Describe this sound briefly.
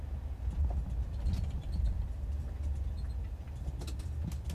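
Low, steady road rumble of a van driving, heard from inside the cabin, with scattered light clicks and rattles.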